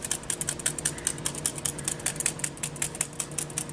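Rapid, even tapping on a fine-mesh metal sieve, about eight taps a second, as cocoa powder is sifted through it.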